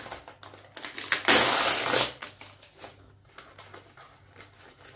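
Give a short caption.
Biscuit packaging being handled: cardboard boxes and plastic and foil wrappers rustling, crinkling and tearing as they are opened, with light clicks of biscuits and packs set down on a cake stand and table.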